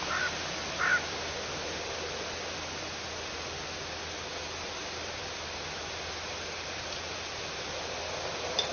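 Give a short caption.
Steady outdoor background hiss.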